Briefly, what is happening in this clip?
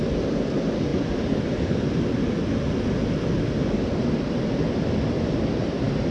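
Mountain stream running.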